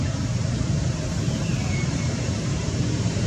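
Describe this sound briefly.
Steady low rumble with an even hiss of outdoor background noise, without clear animal calls or sudden knocks.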